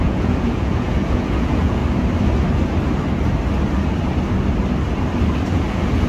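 Xiaomi handheld garment steamer running steadily, giving a low hum with a rushing hiss as it steams the fabric.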